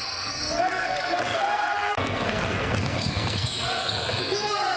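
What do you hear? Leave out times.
Live sound of an indoor basketball game: a basketball bouncing on a hardwood gym floor, with players' voices echoing in the hall.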